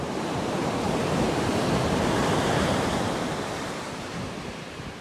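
Ocean surf washing up a sandy beach, building to its loudest about halfway through and then fading.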